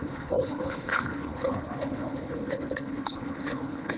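Pieces of cut dragon fruit tipped from a plate into a stainless steel mixer jar, making a few light taps and soft knocks against the steel. A high falling chirp sounds about half a second in, over a steady outdoor background.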